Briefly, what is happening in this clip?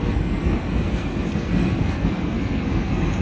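Airbus A320 cabin noise on final approach: the steady sound of the jet engines and rushing air, heard from a seat over the wing. It is loud and even throughout, and mostly deep.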